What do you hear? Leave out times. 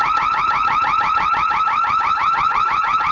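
Amseco SSX-52B security alarm siren sounding a loud, steady, fast warble without a break.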